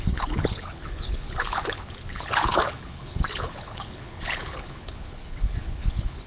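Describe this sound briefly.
A large flock of birds calling, many short high chirps overlapping throughout, with a few louder, harsher calls and occasional low rumbles.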